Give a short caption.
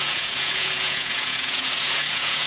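Angle grinder cutting a V groove with its disc into the steel of an excavator dipper arm along a crack, running steadily under load.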